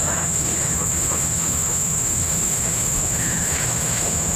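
Steady high chirring of crickets, with a brief faint puppy whine at the very start as Cane Corso puppies wrestle.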